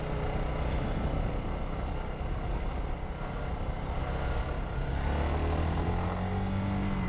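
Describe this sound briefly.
2002 Suzuki GZ250's single-cylinder engine running while the motorcycle rides along, with wind rushing over the microphone.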